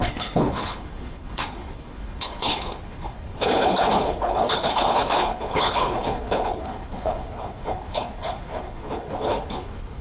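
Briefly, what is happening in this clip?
Hand tools and steel bolts clinking and rattling against the steel mounting brackets of a Betstco EFGC-155 flail mower as the bracket bolts and nuts are worked. The sound comes in irregular bursts of small metallic knocks and clatters, with quieter stretches between.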